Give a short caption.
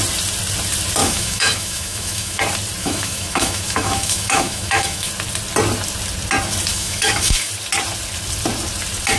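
Onions, garlic, chillies and curry leaves sizzling in hot oil in a metal kadai, being fried toward golden brown.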